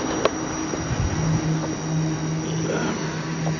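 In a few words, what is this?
drone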